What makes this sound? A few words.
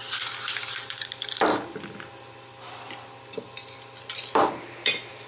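spray can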